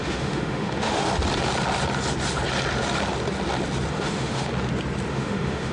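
A paper towel crinkling and rustling as it is picked up and pressed to the mouth, from about a second in to nearly five seconds, with a soft knock about one and a half seconds in.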